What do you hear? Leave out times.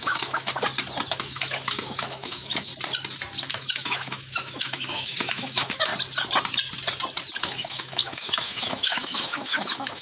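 A flock of chickens feeding: a dense run of rapid pecking ticks, some against a metal feed can, with soft clucks mixed in.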